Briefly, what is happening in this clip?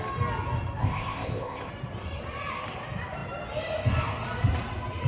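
Basketball bouncing on a hardwood gym floor during play, a string of irregular thuds in a large, echoing gym.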